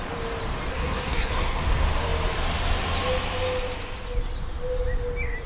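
Street ambience: a steady low rumble of distant traffic, with a few short bird chirps near the end.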